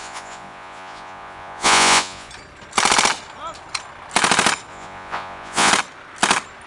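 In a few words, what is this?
machine gun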